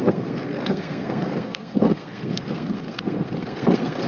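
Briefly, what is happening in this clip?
Mountain bike coasting fast downhill over a rough dirt trail: wind rushing on the microphone and tyres on dirt, with frequent sharp clicks and knocks as the bike rattles over stones and bumps.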